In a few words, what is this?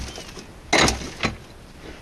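pickaxe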